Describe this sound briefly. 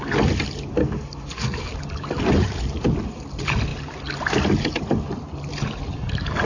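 Small rowboat being rowed with wooden oars.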